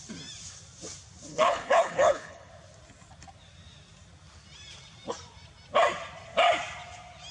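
Dog barking at a monkey in the tree above it: three quick, loud barks about one and a half seconds in, then a fainter bark and two more loud barks near the end.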